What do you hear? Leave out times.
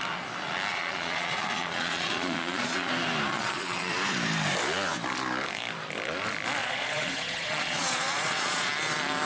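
Motocross bike engines revving up and down on a dirt track, the pitch rising and falling again and again as the throttle opens and closes.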